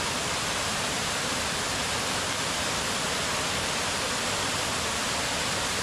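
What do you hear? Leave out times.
Waterfall rushing steadily.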